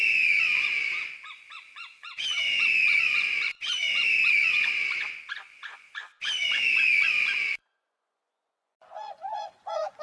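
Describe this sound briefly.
A white-tailed eagle's high calls, repeated several times in a row.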